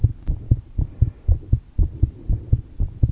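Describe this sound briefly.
A person's own heartbeat heard through a stethoscope with a lavalier microphone: fast and very irregular, the heart racing after a large dose of caffeine and a standing push-and-vacuum manoeuvre.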